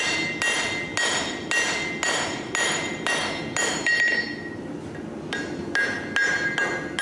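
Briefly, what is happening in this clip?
Hand hammer forging red-hot leaf-spring steel on an anvil.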